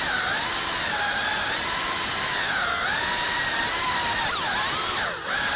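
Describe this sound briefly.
Tiny whoop FPV drone's motors and propellers whining, the pitch swooping up and down with the throttle.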